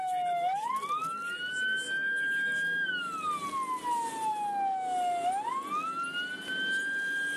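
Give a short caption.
Ambulance siren on a slow wail, each cycle rising quickly, holding briefly.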